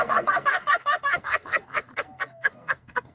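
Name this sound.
laughter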